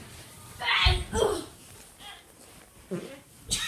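Boys grunting and squealing while wrestling on a carpeted floor, with a deep low sound about a second in and a shrill cry near the end.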